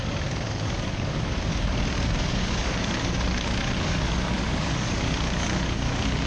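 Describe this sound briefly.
Pack of racing kart engines buzzing together around the circuit.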